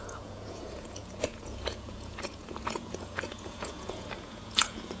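A person chewing a mouthful of soft mayonnaise-dressed layered salad, close to the microphone, with scattered small mouth clicks and one sharper click near the end.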